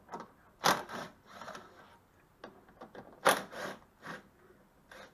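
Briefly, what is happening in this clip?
Makita cordless driver with a socket extension spinning bolts out of the van's front end. It runs in a series of short bursts.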